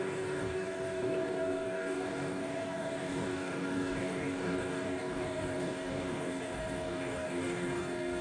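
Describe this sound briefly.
Okamoto Grind-X CNC rotary surface grinder running under power.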